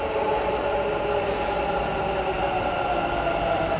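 Bengaluru Namma Metro train pulling in alongside the platform: a steady electric whine of several tones over the running rumble of the train.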